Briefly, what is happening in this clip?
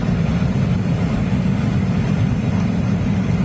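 Steady low rumble inside the passenger cabin of a Boeing 737-800 in flight: noise of its CFM56-7B engines and the airflow around the fuselage during the descent to land.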